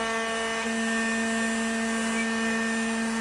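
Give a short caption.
Homemade CNC router carving a block of candle wax with a small engraving bit: a steady motor hum with a strong, even pitch that grows a little louder at times.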